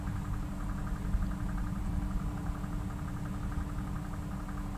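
Steady low background hum, with a faint, fast, evenly pulsing sound higher up.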